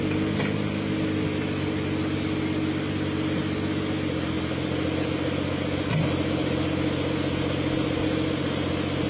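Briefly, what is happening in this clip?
Off-road buggy's engine idling steadily, with a few short sharp knocks.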